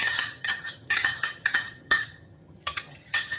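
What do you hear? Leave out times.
Steel spoon clinking and scraping against a plastic container and the rim of an aluminium pressure cooker as chopped green chillies are knocked in.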